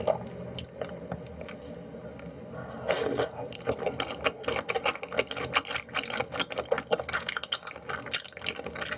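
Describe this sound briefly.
Close-miked mouth sounds of chewing raw yellowtail sashimi.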